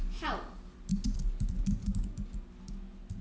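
Typing on a computer keyboard: a run of irregular keystrokes that starts about a second in.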